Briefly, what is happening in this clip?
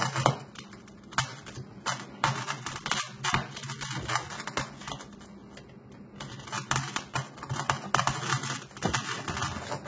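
A knife scraping and prying at hardened foam around an embedded phone.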